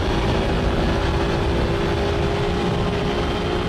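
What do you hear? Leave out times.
Motorcycle engine accelerating hard through the gears.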